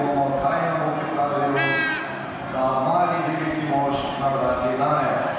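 A man's voice speaking in the arena background, with a brief high-pitched call about one and a half seconds in.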